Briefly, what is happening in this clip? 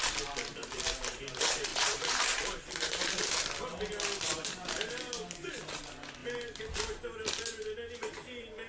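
Trading-card box and foil pack wrapper being opened by hand: irregular crinkling, tearing and rustling.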